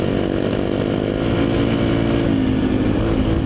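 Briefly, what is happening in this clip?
Dirt bike engine running under way, its revs climbing and dropping back several times as the rider works the throttle, heard from the rider's helmet camera.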